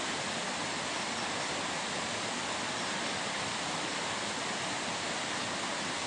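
Steady, even rushing noise with no breaks or changes.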